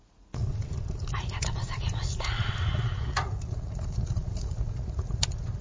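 Wood fire burning in a wood stove: a steady low rumble with sharp crackles and pops, starting abruptly about half a second in. A soft whisper-like hiss partway through.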